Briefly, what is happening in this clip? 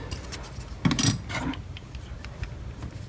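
Scattered metal clinks and light rattling from hand tools and fixings being handled at a drill press's DRO read-head bracket.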